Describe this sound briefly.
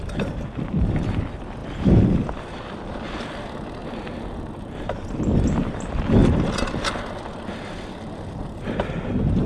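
A bicycle being ridden along a dirt trail: a steady rush of tyre and wind noise with scattered small rattles and clicks from the bike.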